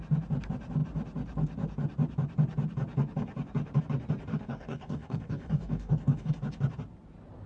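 Hand sanding with 40-grit sandpaper on the car's painted body metal: rapid, even back-and-forth scrubbing strokes that take the spot back to bare metal for the antenna's earth point. The sanding stops suddenly about six and a half seconds in.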